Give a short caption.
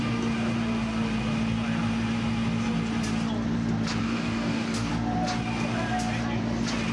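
Steady, unchanging drone from the flatbed tow truck running its bed hydraulics while the supercar is lowered down the tilted bed, with crowd chatter and scattered sharp clicks over it.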